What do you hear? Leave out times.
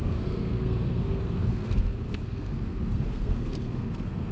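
Steady low rumble of a car's engine and tyres on the road, heard inside the moving car's cabin.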